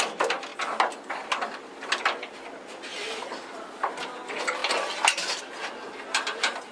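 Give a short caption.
Irregular clicks, knocks and short rattles of hands working taillight wiring connectors and plastic bulb sockets against the sheet-metal panels of a car's trunk.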